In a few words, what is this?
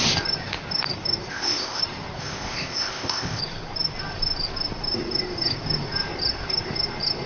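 cricket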